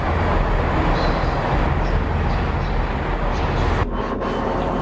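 Steady low rumble of a passenger train standing at a station platform with its engine running, heard while walking alongside it and stepping aboard. The sound briefly thins about four seconds in.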